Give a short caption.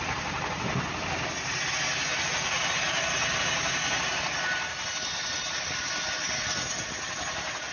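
Homemade bandsaw mill running, driven by a belt from a stationary engine, with its blade cutting a teak log. The noise is steady, with a few sudden shifts.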